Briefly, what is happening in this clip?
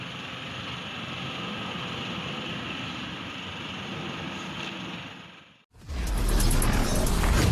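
Bus's rear-mounted diesel engine running steadily in its open engine bay.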